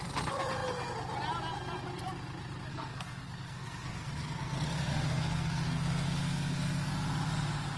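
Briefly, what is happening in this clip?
Loaded dump truck's diesel engine running as it backs up.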